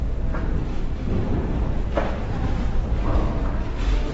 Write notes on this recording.
hum of the building with its open staircase; steps and voices over 3 floors; bus station roaring outside; the recordings were made in the context of the podcast project with Yes Afrika Women Forum